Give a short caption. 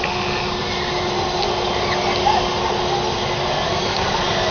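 Tornade amusement ride's machinery running with a steady mechanical hum and whir, with a few faint clicks.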